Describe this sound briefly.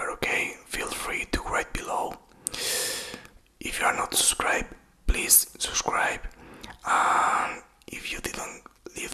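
A man whispering close to the microphone, in short phrases with brief pauses.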